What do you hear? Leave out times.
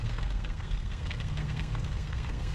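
Studded bicycle tyres (Schwalbe Marathon Winter Plus) crackling and crunching over snow and ice while riding. Under it is a steady low rumble of wind buffeting the action-camera microphone.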